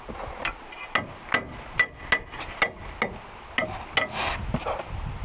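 Hammer striking steel suspension parts while fitting a lower control arm: about eight sharp, ringing metal-on-metal blows roughly half a second apart, then a short scraping swish.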